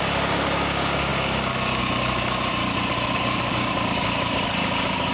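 Honda Ruckus 49cc four-stroke single-cylinder scooter engine idling, not yet warmed up, while its carburettor idle screw is adjusted. The idle speed sinks slightly from about one and a half seconds in.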